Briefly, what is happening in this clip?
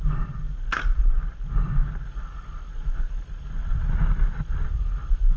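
Footsteps and rustling gear of a paintball player walking, picked up by a body-worn action camera as a low rumble with irregular thuds.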